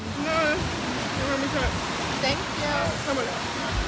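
Indistinct voices of people talking over a steady rush of sea surf.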